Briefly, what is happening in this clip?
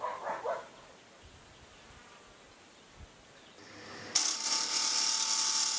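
Wood lathe turning, a gouge cutting into the spinning wood.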